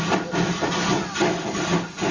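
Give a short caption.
Small steam locomotive hissing steam steadily, with a low hum beneath the hiss.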